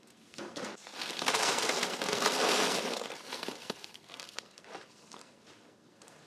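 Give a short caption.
Plastic crinkling as a batch of small filling pieces is tipped out into a plastic-lined tray.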